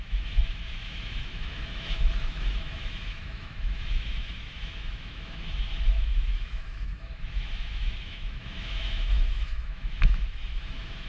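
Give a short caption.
Skis carving turns at speed on groomed snow.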